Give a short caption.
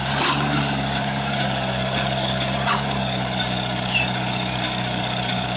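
Kubota U50 mini excavator's V2203 four-cylinder diesel engine running steadily as the machine travels on its tracks, with a few short clunks.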